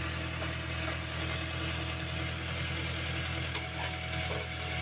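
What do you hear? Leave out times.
A JCB backhoe loader's diesel engine runs steadily under working load, heard close from the operator's seat, with a couple of faint knocks from the arm and bucket.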